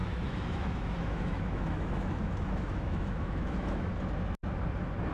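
Steady rumble of wind and road noise from a moving auto rickshaw in city traffic, with no horn standing out. The sound cuts out for an instant about four and a half seconds in.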